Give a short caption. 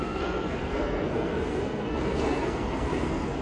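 New York City subway train running through the station, its wheels rumbling on the rails.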